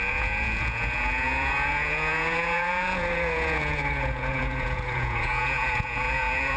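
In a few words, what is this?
kart engine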